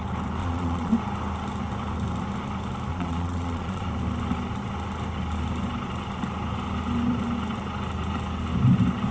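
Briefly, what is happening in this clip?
A steady, machine-like hum over a faint hiss, unchanging throughout.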